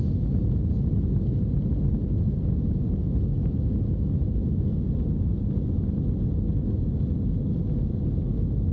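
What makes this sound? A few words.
jet engine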